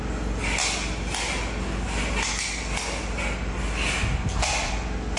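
Sharp knocks at uneven intervals, several in a few seconds, over a steady low hum.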